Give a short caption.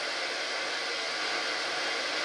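Steady static hiss from a Sony CF-9000 radio cassette recorder's speaker, the radio tuned between stations.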